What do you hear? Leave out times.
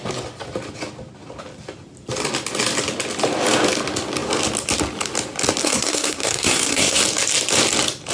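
A family-size cardboard cereal box being opened. First come sharp snaps and small tears as the flaps are worked open.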